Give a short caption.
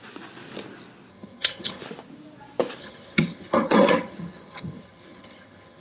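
Small scissors snipping sewing threads at the ends of a freshly machine-stitched seam.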